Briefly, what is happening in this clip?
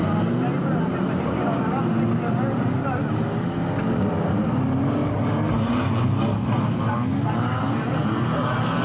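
Engines of several banger racing cars running hard together, their pitches rising and falling in overlapping revs as they race.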